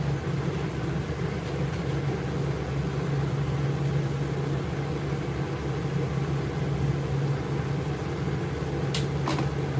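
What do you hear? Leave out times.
Steady whir of an electric blower motor with rushing air, as from a pet grooming dryer running in a grooming salon.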